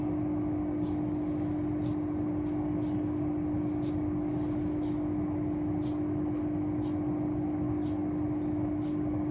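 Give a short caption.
Room tone with no speech.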